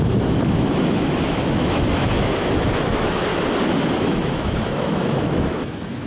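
Rushing whitewater of a creek rapid heard from a packraft running it, a dense, heavy rush with a low rumble on the microphone. About five and a half seconds in it drops to a quieter, duller rush as the water calms.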